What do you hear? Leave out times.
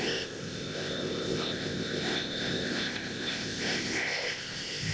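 Speedway bike's 500cc single-cylinder methanol engine running hard through a practice lap.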